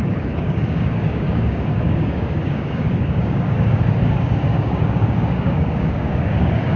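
A boat's engine running steadily under way, a constant low rumble with a haze of water noise over it.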